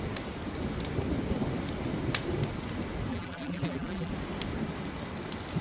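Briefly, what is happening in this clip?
Steady rain with low thunder rumbling in several rolls, over a continuous high-pitched cricket trill. Sharp crackles of a campfire pop through it.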